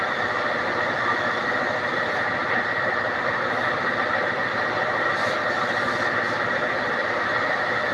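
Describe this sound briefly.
Compressed-air spray gun spraying PU clear sealer onto wooden furniture: a steady loud hiss with a high whine in a few fixed tones.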